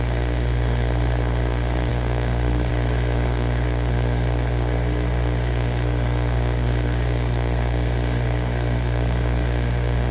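Steady electrical buzz with hiss, a mains hum with many even overtones picked up by the screen recording's microphone. It holds at one level throughout.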